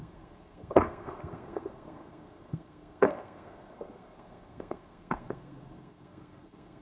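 Aerial fireworks bursting: two loud bangs about two seconds apart, each trailing off in a fading echo, then a few fainter pops.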